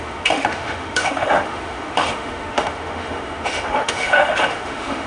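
Metal spoon stirring bottle gourd curry in a stainless steel pot, scraping and knocking against the pot about nine times at an irregular pace. A soft sizzle from the hot, simmering curry runs underneath.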